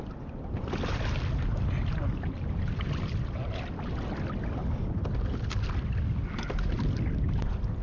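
Wind buffeting the microphone over choppy sea, with water slapping against a kayak's hull and a few light clicks.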